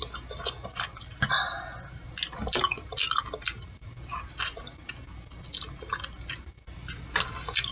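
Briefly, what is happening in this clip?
Mouth sounds of eating boiled artichoke leaves: chewing, with irregular wet smacks and sharp clicks as the soft flesh is pulled off the leaves with the teeth.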